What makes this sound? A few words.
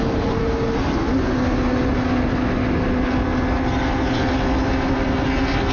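motorcycle engine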